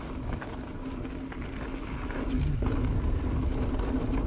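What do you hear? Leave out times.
Strong wind buffeting an action camera's microphone, mixed with the tyres and drivetrain of a Cube Stereo One77 full-suspension mountain bike rolling down a dirt trail. The roar is steady and loud, with a couple of brief dips.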